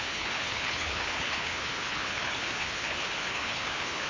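Steady, even background hiss with no other sound.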